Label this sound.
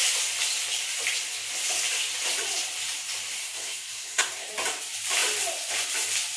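frying onion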